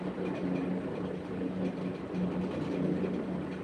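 Steady background noise with a faint low hum.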